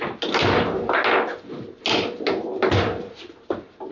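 Table football in play: the ball and the players' rods and figures knock against each other and the table walls, a string of sharp knocks about two a second, each with a short ring.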